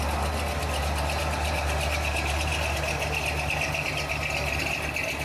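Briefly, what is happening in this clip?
Engines of slow-moving classic vehicles running at idle speed, a low steady rumble: a lifted 1970s Dodge pickup rolls past close by, and a first-generation Camaro SS's V8 comes up behind it.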